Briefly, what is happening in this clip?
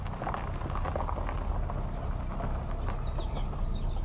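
Outdoor ambience dominated by a steady low rumble of wind on the microphone.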